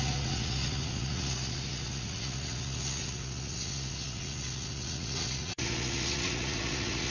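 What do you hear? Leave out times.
Oxy-fuel cutting torch hissing as it cuts through steel plate, over a steady low hum.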